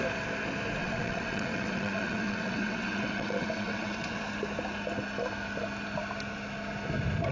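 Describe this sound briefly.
Underwater sound through a dive camera's housing.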